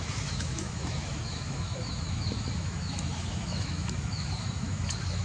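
Outdoor background: a steady low rumble under a string of short, slightly falling high chirps repeating a few times a second, with a brief louder squeak near the end.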